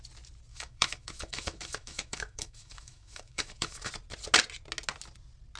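Tarot cards being shuffled by hand: a rapid, irregular run of card flicks and snaps, the sharpest about a second in and again past four and a half seconds, thinning out near the end.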